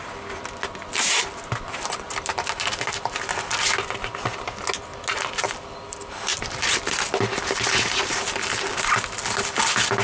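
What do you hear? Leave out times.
Clear plastic shrink-wrap being torn and peeled off a long cardboard kit box, crinkling and crackling in irregular bursts.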